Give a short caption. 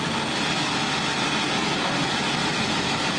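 Static from a radio spirit box scanning the FM band from the high end downward at a fast clip, played through a speaker: a steady, choppy hiss with no clear voice.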